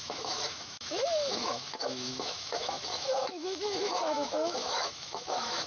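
Vegetables frying in hot oil in a metal karai (wok): a steady sizzle, with the metal spoon scraping and clicking against the pan as it is stirred.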